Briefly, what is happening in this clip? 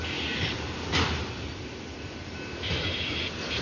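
Empty autorack freight cars rolling past: a steady rumble and clatter of steel wheels on the rails.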